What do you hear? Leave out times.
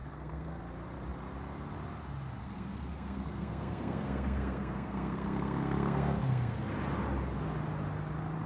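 Motorcycle engine running at cruising speed.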